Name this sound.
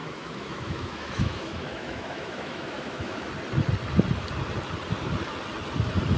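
wind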